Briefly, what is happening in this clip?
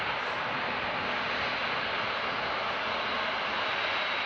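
Cargolux Boeing 747 freighter's four jet engines running steadily as the aircraft taxis and turns on the runway: an even engine rumble with a thin high whine held above it.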